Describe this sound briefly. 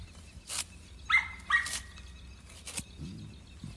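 A dog barking in short pairs of sharp barks, a few times over, the loudest sound here. Between them, sharp snaps of a hand sickle cutting through green fodder stalks.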